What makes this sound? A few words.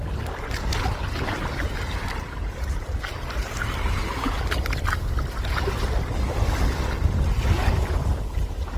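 waves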